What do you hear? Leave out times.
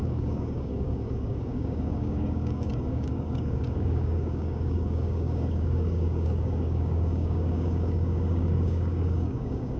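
A fishing boat's engine running with a steady low rumble.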